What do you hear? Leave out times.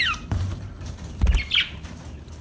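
A flock of budgerigars chirping and squawking, with short high chirps and harsher, longer chattering calls overlapping. A few short low thumps come between the calls.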